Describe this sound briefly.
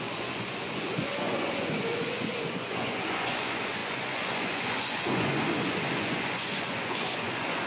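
Jinjun two-layer HDPE extrusion blow molding machine running.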